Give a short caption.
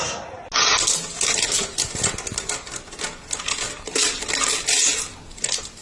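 Dry treats rattling and clattering inside a hanging plastic drink bottle as a small dog knocks and spins it to get them out.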